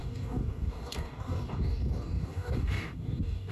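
An insect buzzing close by, steady throughout, with soft taps of a kitchen knife cutting squid on a board.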